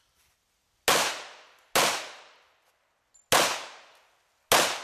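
Four handgun shots fired in competition: two about a second apart, a pause of over a second, then two more, each shot followed by a ringing echo that fades over most of a second.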